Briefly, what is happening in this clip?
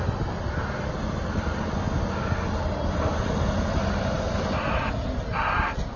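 Volvo A40F articulated dump truck's diesel engine running and revving up and down as the truck drives and works.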